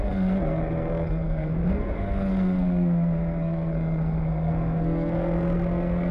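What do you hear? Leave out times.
Fun Cup race car's 1.8-litre petrol engine running hard at racing speed, heard from onboard.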